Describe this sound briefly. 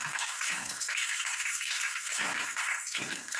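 Battered chicken pieces frying in hot oil in a pan: steady sizzling and crackling.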